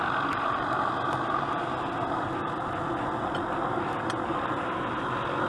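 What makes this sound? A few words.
truck engine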